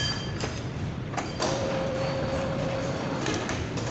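Scattered metal clicks and knocks from a metal lathe's tool post and carriage being moved by hand. About one and a half seconds in, one sharp metal clank rings on as a single steady tone for nearly two seconds.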